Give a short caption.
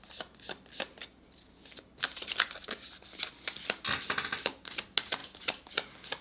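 A deck of tarot cards being shuffled by hand.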